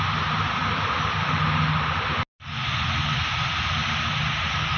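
Steady hissing outdoor background noise with a low rumble and a faint steady tone in the middle. It drops out completely for a split second about halfway through, then resumes unchanged.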